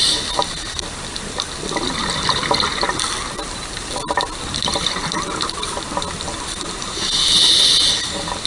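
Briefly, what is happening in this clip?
Underwater sound.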